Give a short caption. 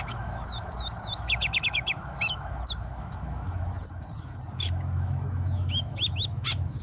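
Asian glossy starling singing: a fast, varied run of short high chirps, squeaky notes and brief whistles, with pauses between phrases.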